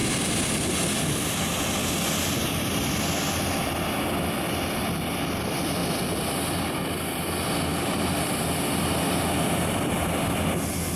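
Loud, steady engine noise with a broad rushing hiss over a low hum, holding level throughout.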